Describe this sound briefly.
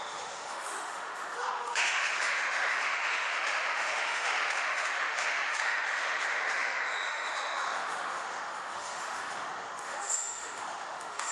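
Table tennis balls clicking off bats and tables in a rally.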